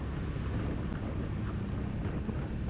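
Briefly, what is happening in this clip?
Can-Am Outlander ATV engine running at low trail speed, a steady low engine note throughout.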